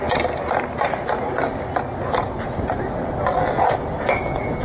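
Hockey stick blade tapping a plastic street hockey ball in a steady rhythm, about three taps a second, as the ball is carried in on skates, then a louder crack of the shot near four seconds in. A short high ringing tone follows the shot.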